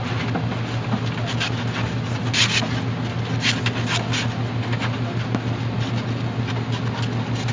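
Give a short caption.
A plastic spreader scraping and rubbing wet resin across a wooden kiteboard, in short irregular strokes.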